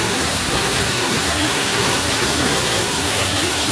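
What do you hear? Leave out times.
Khanda Falls, a mountain waterfall in strong flow, rushing steadily over rock, a loud, even wash of white-water noise.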